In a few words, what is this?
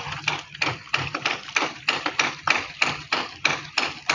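water splashing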